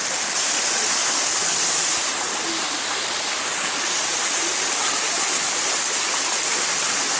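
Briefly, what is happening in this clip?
Shallow rocky stream running over stones: a steady, even rush of water.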